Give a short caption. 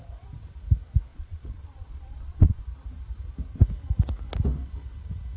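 Irregular low thumps over a steady low rumble, with several sharp knocks.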